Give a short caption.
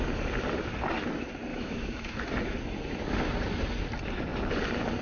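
Wind rushing over a GoPro microphone and tyres rolling on a dirt trail as an Intense M16 downhill mountain bike descends, with scattered knocks and rattles from the bike over bumps.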